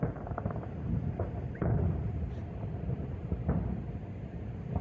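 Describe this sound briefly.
Aerial fireworks shells bursting one after another at irregular intervals: sharp bangs and cracks over a low, continuous rumble of booms.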